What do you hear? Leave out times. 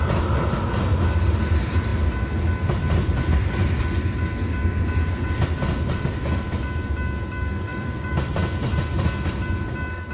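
Union Pacific freight train's tank cars rolling past at speed: a heavy, steady rumble with rapid clickety-clack as the wheels cross the rail joints and diamond crossing. A thin, steady high-pitched ringing tone sits over the noise throughout.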